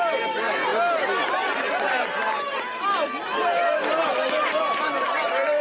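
Several voices shouting and calling out over one another without a break, as from lacrosse players on the field and the team bench during live play.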